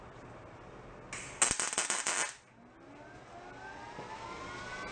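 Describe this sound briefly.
MIG welder laying two short tack welds on thin sheet-steel gas-tank panels.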